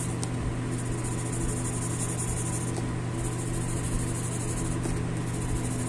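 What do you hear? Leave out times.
Graphite pencil shading on paper.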